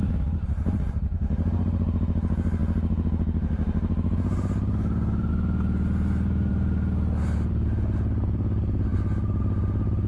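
Honda Transalp 600's V-twin engine running at low, steady revs, its pitch rising a little and easing back around the middle. A couple of brief clacks come through over it.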